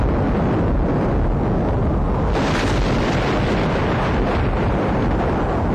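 Loud, steady rushing roar of wind, a dramatic storm effect, turning brighter and hissier about two and a half seconds in.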